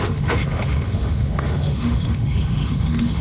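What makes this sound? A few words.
ambient noise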